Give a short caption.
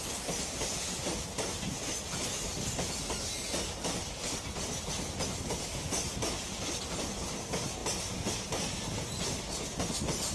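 Freight train of tank wagons rolling past at close range: a loud, steady rumble of steel wheels on rail with clickety-clack over the rail joints.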